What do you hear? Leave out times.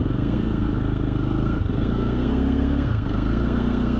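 KTM dual-sport dirt bike engine running while riding singletrack, rising and falling in pitch as the throttle is worked.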